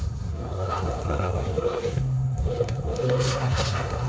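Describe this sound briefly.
Electric motor and gear drivetrain of a 1/10-scale RC rock crawler whining as it crawls over wet rock, getting louder as the truck comes closer.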